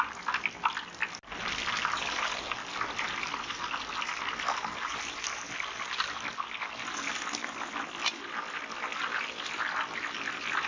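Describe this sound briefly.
Hot oil sizzling around a whole kendai fish deep-frying, a dense, steady crackle.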